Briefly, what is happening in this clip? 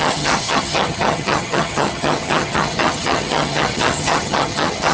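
Steam locomotive hauling its train at a steady pace.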